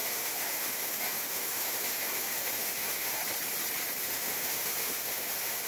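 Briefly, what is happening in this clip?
Duct-cleaning equipment running, with air rushing through sheet-metal ductwork as a steady noise.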